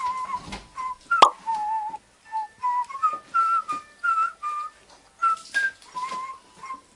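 A whistled tune of short, slightly wavering notes in a middle-high register. About a second in there is one sharp click, the loudest sound, and near the end a brief clatter.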